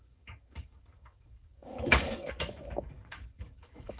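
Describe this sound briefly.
Frosted-glass sliding shower door being handled and slid open.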